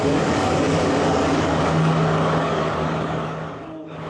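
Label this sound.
train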